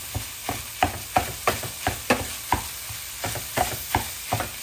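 Plastic ground-meat chopper jabbing down into plant-based ground beef in a frying skillet, breaking it up. It makes short dull knocks, about three a second, over a soft sizzle.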